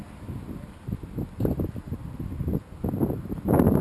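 Wind buffeting the microphone in uneven low gusts, loudest near the end.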